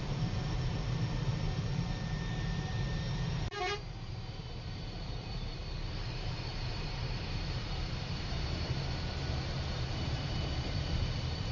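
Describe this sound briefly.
Bus travelling on the road: a steady, loud low rumble of engine and road noise.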